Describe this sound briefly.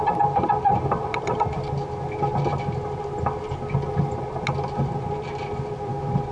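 Electric motor of a converted Allis-Chalmers Model G tractor running with a steady whine and low hum. Scattered clicks and rattles come from the ground-driven wire baskets of the basket weeder rolling through the soil.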